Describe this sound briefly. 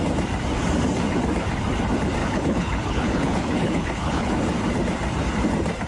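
The KA Serayu passenger train running past a level crossing at close range: a dense rumble with wheels clattering over the rails.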